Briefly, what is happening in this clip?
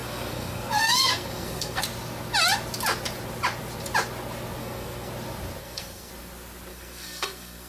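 Three short, high, wavering animal calls.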